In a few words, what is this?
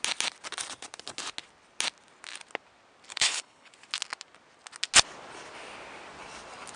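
handling noise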